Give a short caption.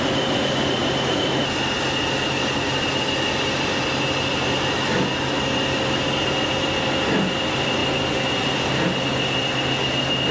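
BR Standard Class 4 4-6-0 steam locomotive No. 75014 standing with steam escaping.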